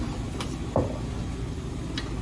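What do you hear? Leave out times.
Kitchen utensil clinking against dishware.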